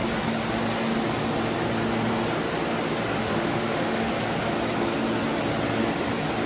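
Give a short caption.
New York City Subway A train standing in the station with its doors open: the steady hum and hiss of its air-conditioning and onboard equipment, with a couple of low held tones.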